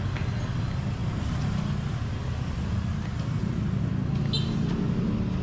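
Street traffic: motorcycle and car engines running past in a steady rumble, with a brief high squeak about four and a half seconds in.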